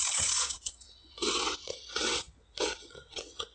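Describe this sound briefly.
Crunching and chewing of buttered French-bread toast crisped in a sandwich maker.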